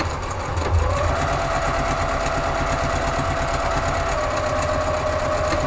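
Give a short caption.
Juki sewing machine stitching a seam through fabric.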